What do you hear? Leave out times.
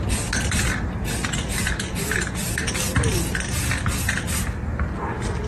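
Aerosol spray paint hissing from a rattle can in short bursts, mixed with clicks from handling the can and rifle.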